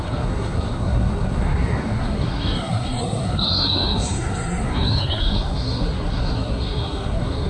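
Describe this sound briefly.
Wild birds calling and chirping at intervals over a steady low rumble of outdoor background noise.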